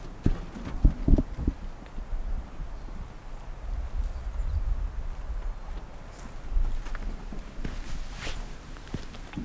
Soundscapes > Nature
Bears eating sedge meadow, Silver Salmon Creek
Coastal Brown Bears eating sedge meadow at Silver Salmon Creek, Alaska. You can hear humans walking around the tin trailers and ATVs
Alaska, Meadow, Bears, Eating